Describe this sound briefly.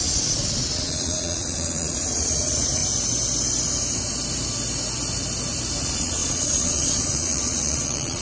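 Steady high hiss over a low hum from a roller-forming machine pressing corrugations into brass tubing.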